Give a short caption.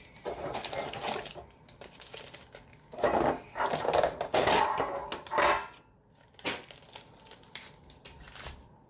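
Plastic shrink-wrap crinkling and tearing as it is peeled off a metal trading-card tin, in irregular bursts with quieter gaps between.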